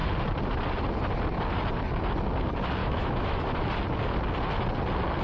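Steady wind buffeting the microphone over the running noise of a moving train, heard from the open doorway of a coach at speed.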